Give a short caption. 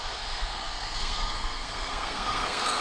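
Airbus A321neo's CFM LEAP-1A turbofan engines running at taxi power: a steady jet whine and rush.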